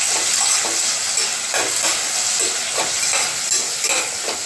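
Sliced onions sizzling in hot coconut oil and ghee in a stainless steel pressure cooker, being sautéed until soft. A steel slotted ladle scrapes and stirs through them in short strokes, about two a second.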